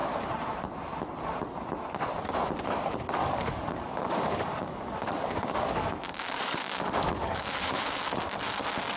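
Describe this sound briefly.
A 136-shot firework cake firing.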